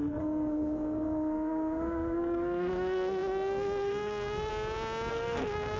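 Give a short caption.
Race motorcycle engine heard from an onboard camera at speed.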